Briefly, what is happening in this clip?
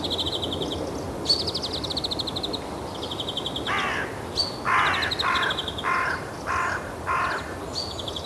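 Recorded birdsong played as filler while the live sound is cut: small birds chirping throughout, with three runs of four or five harsh, crow-like caws.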